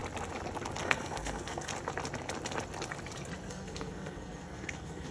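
Pot of salsa verde with chicharrones simmering, bubbling with many small pops and crackles that thin out about halfway through.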